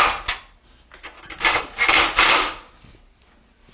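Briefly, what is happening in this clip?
Cordless driver run in two short bursts of a few pulses each, fastening screws into the range's control console.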